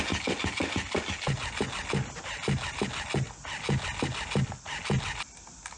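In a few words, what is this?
cat toy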